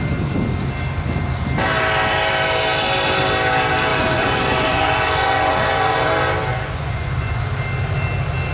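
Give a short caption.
Railroad crossing bell ringing as the crossing gates come down, while the approaching BNSF freight's lead locomotive sounds its air horn for the crossing.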